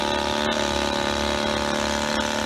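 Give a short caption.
Engine of a full-size radio-controlled Demoiselle replica aircraft in flight, running steadily and growing louder as the plane comes closer overhead.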